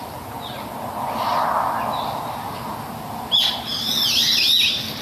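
Small wild bird calling: a short burst of quick swooping notes starting with a sharp note about three seconds in, against near-silent woodland.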